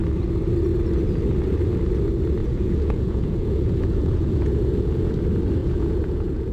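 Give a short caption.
Steady low rumble of wind and tyre noise picked up by a bicycle-mounted camera while riding.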